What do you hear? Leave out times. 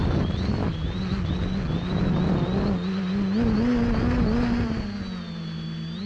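Quadcopter's electric motors and propellers humming, heard from on board.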